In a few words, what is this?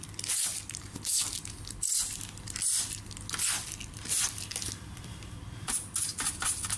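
brush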